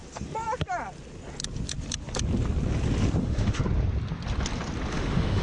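Mountain bike setting off down a dirt singletrack: a few sharp clicks about one and a half seconds in, then wind buffeting the camera microphone and tyre rumble that get louder from about halfway and stay loud.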